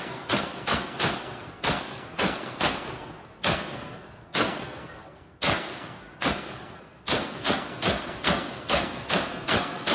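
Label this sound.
rifle gunshots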